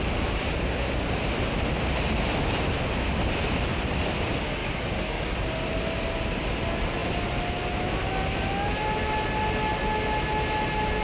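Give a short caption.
Model airplane's motor and propeller, heard from on board: the whine drops away as the throttle is cut, leaving a loud rush of air over the plane.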